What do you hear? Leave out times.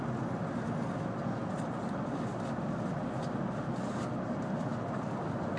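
Steady running noise inside the passenger cabin of an N700-series Shinkansen train, with a few faint sharp ticks.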